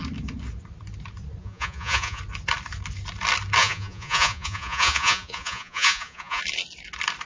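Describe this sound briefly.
Rubik's cube being turned by hand: fast runs of plastic clicking and clacking as the layers turn.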